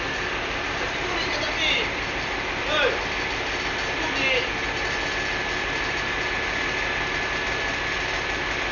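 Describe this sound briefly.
Large diesel bus engine idling steadily.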